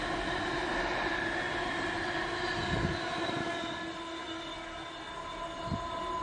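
Container freight train's wagons passing along the track at speed, with a steady whine of several held tones over the running noise of the wheels.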